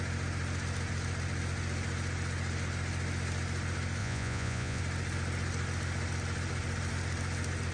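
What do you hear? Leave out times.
An engine-driven welding machine drones steadily under the crackle and hiss of a stick welding arc.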